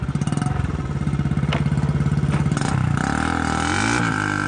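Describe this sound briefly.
Small engine fitted to a children's ride-on Mustang toy car, running with a rapid firing rhythm.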